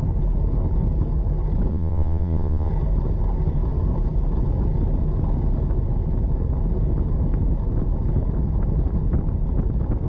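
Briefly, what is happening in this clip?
Steady low rumble of wind on a bike-mounted action camera's microphone, together with a fixed-gear track bike's tyres rolling at speed on wooden velodrome boards.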